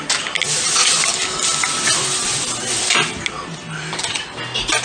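Rustling with scattered light clicks and clatter of small hard objects, like things being handled and shifted about.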